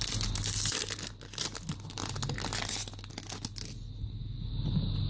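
Foil wrapper of a trading card pack being torn open and crinkled, a dense crackling loudest in the first second that thins into scattered crinkles and dies away about four seconds in.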